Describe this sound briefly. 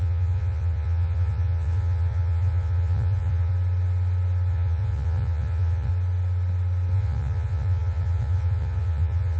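Steady low hum with several fainter steady whining tones above it, unchanging throughout: a laptop's cooling fan picked up by the laptop's own built-in microphone.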